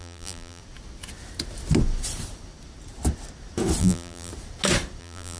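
A handful of sharp clicks and taps from small hand tools being handled on a tabletop: a remote control's circuit board and needle-nose pliers picked up and set down. The two loudest knocks come about two and four and a half seconds in.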